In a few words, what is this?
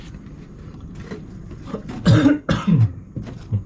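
cough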